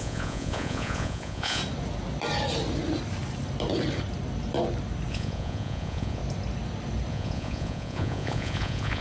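Vegetables simmering in water in a wok, with a metal spoon stirring. The spoon strikes the wok in four sharp clinks between about 1.5 and 4.5 seconds in; the first clink is the loudest.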